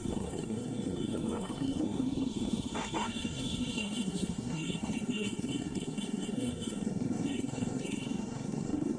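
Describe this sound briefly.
Motorcycle engine running steadily on the move, with road noise.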